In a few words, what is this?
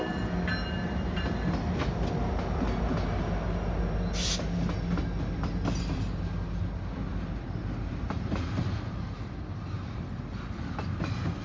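freight train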